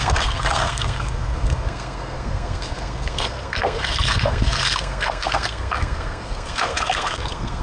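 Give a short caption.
Shallow river water splashing in irregular bursts as hands grab fish and lift them out, over a low wind rumble on the microphone.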